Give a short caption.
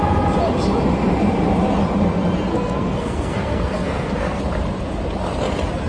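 Street tram running past close by on its rails: a steady low rumble with scattered clicks and a faint high whine at times. Passers-by talk.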